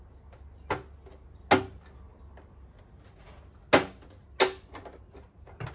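Trim beading on the edge of a Vespa LX's plastic legshield being worked by hand, giving about five sharp plastic clicks and snaps at uneven intervals, the loudest about two and four seconds in.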